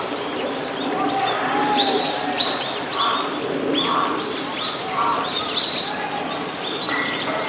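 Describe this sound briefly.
Small birds chirping and calling on and off, short notes and quick high sweeps, over a steady outdoor hiss.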